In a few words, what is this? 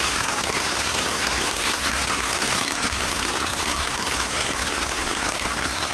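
rain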